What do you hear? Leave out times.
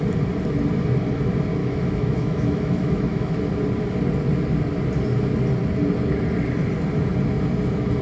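Steady low mechanical hum with several faint held tones, even in level throughout.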